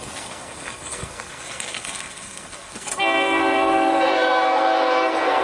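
General Electric GE5HL five-tone air horn sounding its chord. One blast fades away at the start, then a new loud blast starts abruptly about two and a half seconds in and holds for a couple of seconds before tailing off.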